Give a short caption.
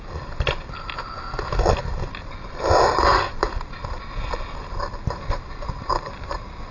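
Scrapes and knocks of a camera being handled, in irregular bursts.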